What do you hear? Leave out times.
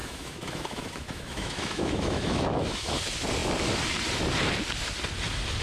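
Skis or snowboard edges scraping at speed over hard, refrozen snow crust that has not softened, a loud continuous scraping hiss that swells and eases with each turn, mixed with wind buffeting the microphone.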